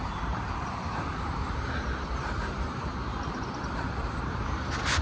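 Steady outdoor background noise with a low rumble, and a brief click near the end.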